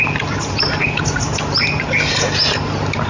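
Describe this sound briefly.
Small birds chirping in many short, high calls and quick trills over a steady low hum.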